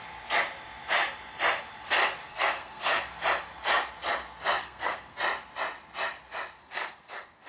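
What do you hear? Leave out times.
Steam locomotive pulling away.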